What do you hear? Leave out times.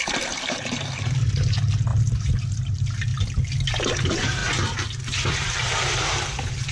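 Water running from a tap into a basin, with splashing and swishing as leaves and glutinous rice are washed by hand.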